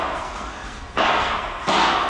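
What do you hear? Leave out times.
Padel rally: four sharp knocks of the ball off solid padel rackets and the court, unevenly spaced, each trailing off in a short echo.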